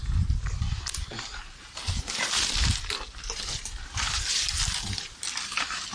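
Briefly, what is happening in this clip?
Low, uneven wind rumble on the microphone.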